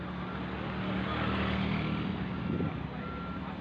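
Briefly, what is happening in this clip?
Heavy construction machinery's warning beeper sounding a steady series of evenly spaced beeps over a diesel engine rumble.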